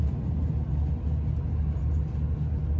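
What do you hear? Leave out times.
Diesel passenger train running at speed, heard from inside the carriage: a steady low rumble of engine and wheels on the rails.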